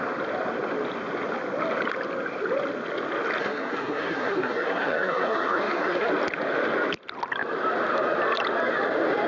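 Fast-flowing, churning water of a wild-water river ride, heard from right at the water surface, with gurgling and splashing. The sound briefly cuts out twice, at about two-thirds and five-sixths of the way through.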